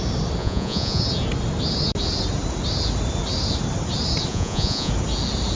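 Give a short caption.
Steady, high-pitched insect chorus.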